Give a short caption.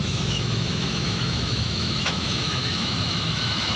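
Container freight wagons rolling past close by, a steady noise of steel wheels on rail.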